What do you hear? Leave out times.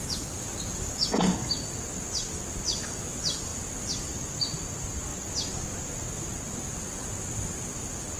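Steady high-pitched insect drone from the riverside vegetation.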